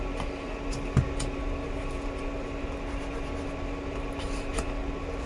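Soft pastel sticks clicking faintly as one is picked out of its tray, then a pastel stick scratching a swatch onto paper; a few sharp light clicks stand out over a steady low hum.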